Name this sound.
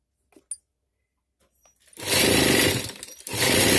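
sewing machine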